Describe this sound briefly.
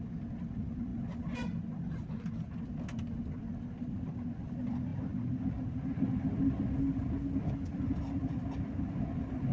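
Engine and road noise of a moving bus heard from inside the cabin: a steady low drone with a strong hum, running on without a break.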